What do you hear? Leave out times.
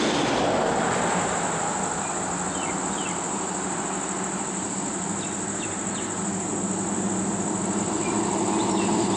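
Steady high-pitched insect drone, with motor vehicles driving by on an asphalt road.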